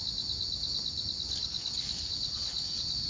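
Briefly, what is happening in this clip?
Crickets trilling in a steady high-pitched chorus, with scattered faint clicks and crackles through it.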